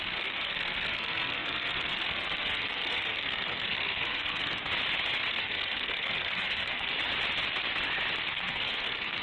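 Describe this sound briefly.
Radio-controlled buggy driving on a paved path, heard through a camera mounted on the car: a loud, steady, harsh noise from the running car.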